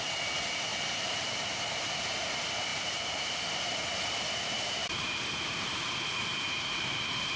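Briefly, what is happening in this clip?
English Electric Lightning's twin Rolls-Royce Avon turbojets running on the ground with a steady high whine over a loud roar.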